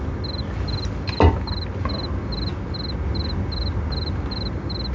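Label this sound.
glass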